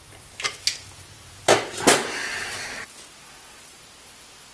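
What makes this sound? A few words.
retaining ring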